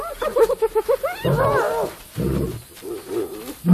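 Hyenas calling over a kill in quick, pitched, rising-and-falling giggles and whoops. Near the end a male lion begins a deep, loud roar that scares off the scavengers.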